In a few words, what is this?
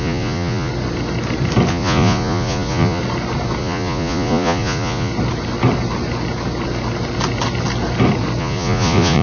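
rabbit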